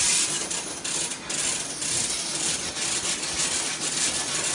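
Exoskeleton robot arm's joint drives running as the elbow joint bends the forearm upward, giving a dense, scratchy, rasping mechanical noise made of many small irregular clicks. A hiss fades out in the first half second.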